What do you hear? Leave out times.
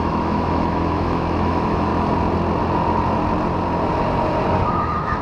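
Onboard sound of a Sodi RT8 racing kart's four-stroke engine running hard, its pitch wavering gently up and down as it brakes and accelerates through the corners.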